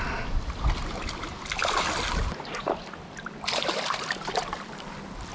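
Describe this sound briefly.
River water splashing and churning as a hooked smallmouth bass thrashes at the surface and is scooped into a landing net, with a steady low rumble underneath.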